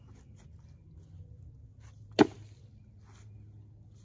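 A single sharp, loud knock about two and a half seconds in, over a low steady background.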